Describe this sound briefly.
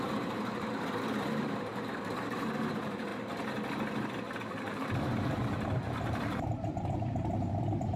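Supercharged pro street muscle-car engines idling and revving lightly as the cars drive slowly past.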